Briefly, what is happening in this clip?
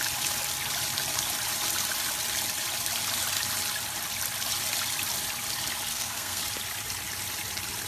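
Steady trickling of running water from a small garden pond, unbroken throughout, with a faint steady hum underneath.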